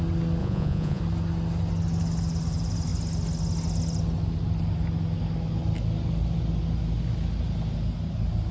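Yamaha XT500's single-cylinder four-stroke engine idling steadily with an even, low hum.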